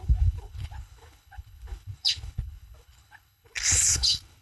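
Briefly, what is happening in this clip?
Small birds chirping and twittering.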